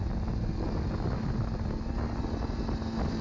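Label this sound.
snowmobile engine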